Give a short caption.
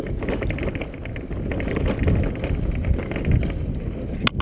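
Mountain bike descending a dirt trail at speed, heard from a camera on the rider.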